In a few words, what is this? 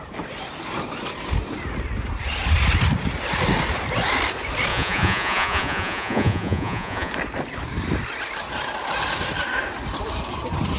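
RC car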